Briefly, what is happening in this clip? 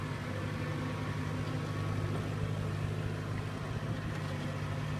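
Kubota DC-70 crawler combine harvester's diesel engine running at a steady pitch as the machine crawls through a flooded rice paddy.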